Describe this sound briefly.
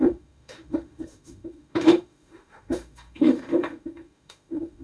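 Irregular knocks, clicks and rustling as control-panel lamp and push-button units, wires and a screwdriver are handled on a desk.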